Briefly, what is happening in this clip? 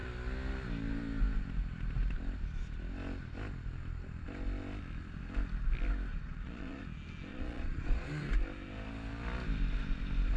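Kawasaki KX250F four-stroke motocross bike being ridden over rough ground, its engine revving up and down again and again as the rider works through the gears.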